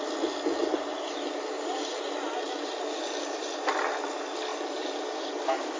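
Truck-mounted borewell drilling rig running with a steady, even mechanical noise, with a few brief shouts of workers' voices over it.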